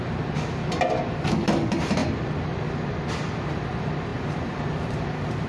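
Steady hum of bakery kitchen machinery and ventilation, with a few short clatters and knocks about a half to two seconds in and one more a second later.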